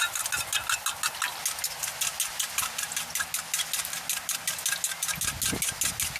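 Raw eggs being beaten in a small metal cup: a fast, even clicking of the utensil against the cup's side, about six strokes a second, which stops near the end.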